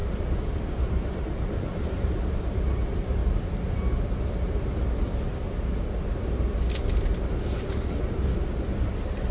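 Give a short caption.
Inside a Budd gallery commuter coach rolling along at speed: a steady low rumble of wheels on rail and car body, with scattered light clicks and rattles.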